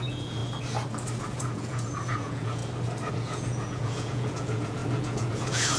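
Dogs panting and sniffing close up, with a short, loud breathy burst near the end.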